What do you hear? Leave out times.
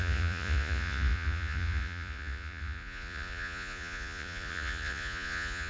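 Go-kart engine running continuously over a strong low rumble.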